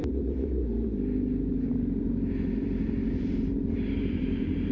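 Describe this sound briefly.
Suzuki GSX-R 750's inline-four engine heard from the rider's seat while riding.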